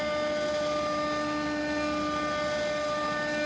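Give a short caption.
Two-head CNC router engraving a wooden board, with the whine of both spindles and their cutters running steadily and shorter machine tones coming and going as the heads move.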